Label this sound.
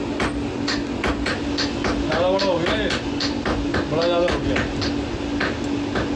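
hammer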